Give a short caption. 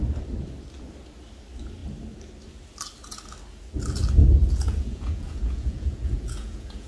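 People chewing and sucking on pickled crab and shrimp, with scattered sharp crunching clicks.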